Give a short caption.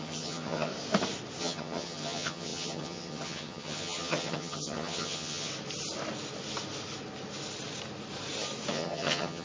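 Sewer inspection camera and its push rod being fed through a mucky drain pipe: irregular knocks and scrapes over a steady mechanical hum.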